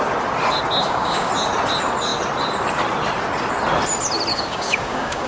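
Small songbirds singing: a run of short, even notes about three a second, then a quick falling trill of notes, over a steady background rush.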